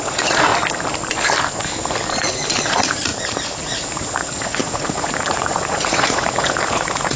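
Steady high-pitched chirping of insects, with soft bubbling and scattered light clicks from a covered pot of curry simmering.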